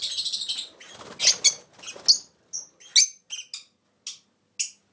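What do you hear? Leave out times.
A flock of peach-faced lovebirds calling: sharp, high chirps and squawks in irregular bursts, some in quick runs, with short pauses between.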